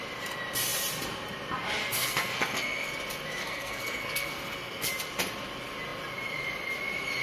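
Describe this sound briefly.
LPG cylinder filling-line conveyor running, with steady rolling and clattering of the steel cylinders on the rollers and a high squeal that comes and goes.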